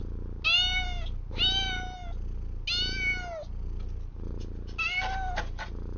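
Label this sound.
cat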